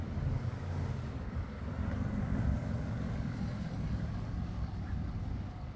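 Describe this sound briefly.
1957 Lincoln Continental's 368 cubic-inch V8 running as the car drives past, with tyre noise.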